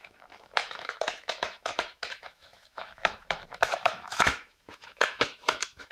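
Hot Wheels plastic blister pack on its cardboard card crinkling and crackling as it is handled and turned over, in quick irregular clicks with a louder crackle about four seconds in.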